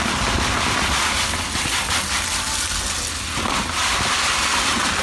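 Crushed malt grain pouring from a plastic bag into a brewing malt pipe, a steady grainy hiss with the bag rustling.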